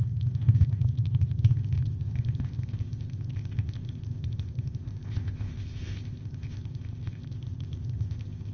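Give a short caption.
Pet water fountain running: its small electric pump hums steadily on one low tone, with water trickling over the flower spout.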